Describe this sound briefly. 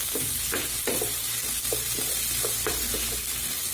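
Sliced shallots, garlic and chillies sizzling in hot oil in a non-stick pan, with a steady hiss, while a wooden spatula stirs them, tapping and scraping the pan many times.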